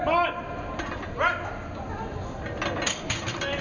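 Voices yelling as a loaded barbell squat is driven up, with a second shout about one and a half seconds in. Near the end come sharp metallic clanks of the barbell and iron plates as the bar is set back in the squat rack after a completed squat.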